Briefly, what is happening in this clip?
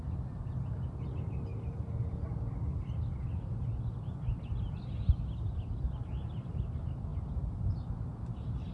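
Small birds chirping on and off.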